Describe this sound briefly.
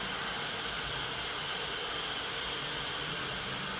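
Three-spindle CNC wood router (STM1325-3T) running, its spindle cutting a groove into a wooden cabinet-door panel: a continuous rushing noise of the cutter in the wood.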